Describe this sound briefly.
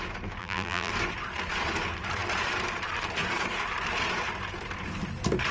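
Freshwater snails tipped from a plastic basket into an aluminium bowl of water and washed by hand. Their shells clatter against each other and the bowl amid splashing water.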